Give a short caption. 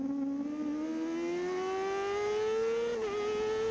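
Kawasaki ZX-6R 636 inline-four race engine heard onboard under hard acceleration out of a corner.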